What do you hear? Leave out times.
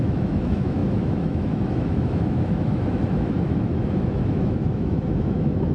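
Boeing 737-500 cabin noise through takeoff: the CFM56-3 turbofans running at takeoff thrust with runway rumble as the jet accelerates, lifts off and climbs. A loud, steady, low noise with a faint hum.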